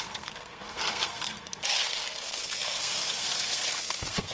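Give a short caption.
A large bakery dough mixer runs with a steady hum as its hook kneads chocolate bread dough.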